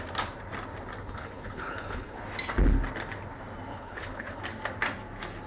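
Hands handling slips of paper and a pen: scattered light clicks and rustles, with one heavy, deep thump about two and a half seconds in, over a steady low hum.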